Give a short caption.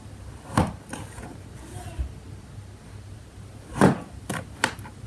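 A metal butter knife slicing through a block of purple play sand, with four sharp clicks of the blade striking the board beneath.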